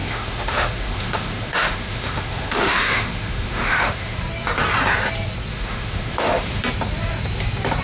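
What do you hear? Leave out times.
Metal spatula stirring and scraping thick semolina halwa around a nonstick frying pan, with irregular scrapes and knocks against the pan as the halwa is cooked in ghee.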